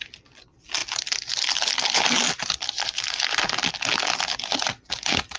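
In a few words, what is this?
foil wrapper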